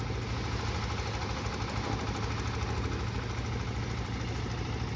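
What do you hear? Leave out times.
Engine-driven paddy thresher running steadily while threshing rice, its engine and drum making a continuous low rumble with a rapid flutter.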